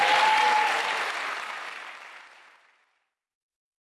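Audience applauding, fading away to silence about three seconds in.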